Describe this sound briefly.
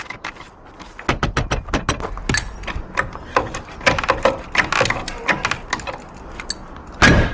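Irregular series of sharp knocks, clunks and cracks.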